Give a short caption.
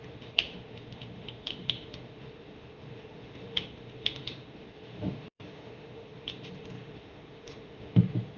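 Plastic pieces of a MoYu Super RS3M ball-core 3x3 speedcube clicking and snapping as the cube is handled and taken apart by hand: irregular sharp clicks.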